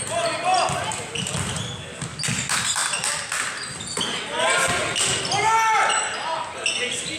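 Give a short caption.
Basketball game in a gymnasium: a ball bouncing on the hardwood court among players' and spectators' shouting and talk, echoing in the large hall.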